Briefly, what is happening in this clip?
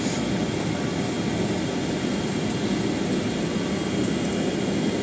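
Cabin noise of a Boeing 737-900ER taxiing, its CFM56-7B jet engines at idle under a steady air-conditioning hiss.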